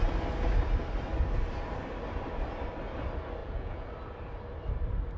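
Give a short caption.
Union Pacific passenger cars rolling past on the rails.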